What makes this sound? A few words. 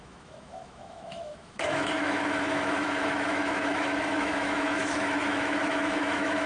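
metal lathe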